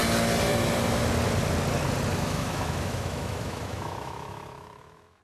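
City street traffic: cars and scooters passing with a steady engine and tyre hum, fading out near the end.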